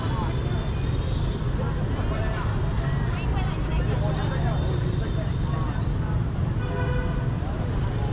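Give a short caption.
City street ambience: a steady rumble of traffic and motorbikes, with people talking and occasional short horn toots.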